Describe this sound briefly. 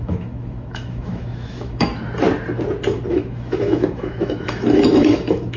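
Close-miked sounds of a person eating.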